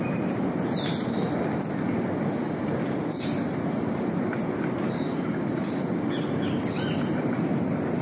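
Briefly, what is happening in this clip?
Rainforest dawn chorus: many birds giving short high chirps and calls, over a steady high-pitched insect whine and a constant low rushing background.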